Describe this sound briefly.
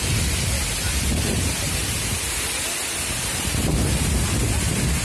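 Tall seasonal waterfall rushing steadily: an even hiss of falling water over an uneven low rumble.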